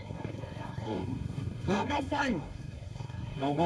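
People's voices calling out in several drawn-out calls over a steady, low motor hum with an even pulse.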